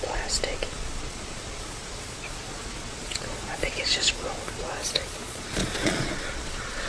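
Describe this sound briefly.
A person whispering in a soft, breathy voice, with crisp 's' sounds.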